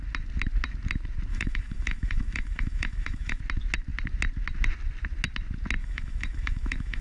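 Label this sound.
dog harness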